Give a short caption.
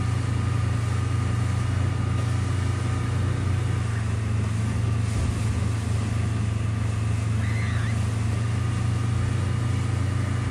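Speedboat engine running steadily at speed while towing an inflatable ride, with the rush of its wake.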